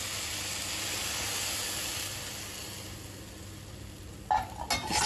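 Sugar syrup poured onto hot şekerpare cookies fresh from the oven, sizzling with a steady hiss that dies away after about three seconds. Near the end there is a sharp knock, then a voice.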